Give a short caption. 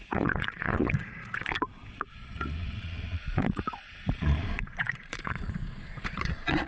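Water sloshing, splashing and bubbling around a diver's camera as it moves at and below the sea surface, in irregular surges.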